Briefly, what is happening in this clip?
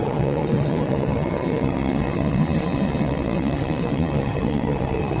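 DZ70 twin-screw snack extruder line running while it extrudes product: a loud, steady machine noise with a steady high whine.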